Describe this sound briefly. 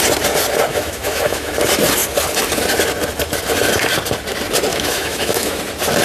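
Stiff waxed canvas rustling and crinkling as hands bunch and slide it along a wire, threading paracord through the pouch's drawstring channel: irregular short rustles and small ticks.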